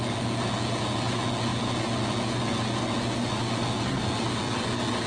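AMMCO brake lathe running with its disc feed gearbox engaged: a steady motor and drive hum with a light rattle, which comes from the feed gearbox's PTO coupler not lining up with the centre line of the spinning axis. Near the end there is a sharp click and the machine begins to run down.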